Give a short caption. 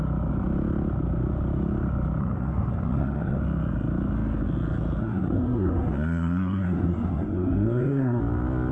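Dirt bike engine revving up and down repeatedly as the bike is ridden hard along a track.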